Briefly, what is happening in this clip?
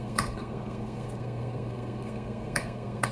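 A person eating fries with a fork: quiet chewing and mouth sounds, broken by four short sharp clicks.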